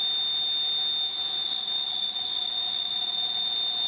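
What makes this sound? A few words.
CNC lathe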